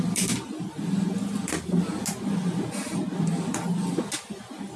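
A run of sharp clicks and light knocks, six or seven over about four seconds, from wire-cutter pliers and a thin two-core power wire being handled on a wooden tabletop. The loudest is a double click about half a second in.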